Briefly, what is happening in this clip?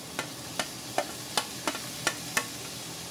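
Onions sizzling in oil in a nonstick pot while a utensil stirs them, clicking and tapping against the pot many times.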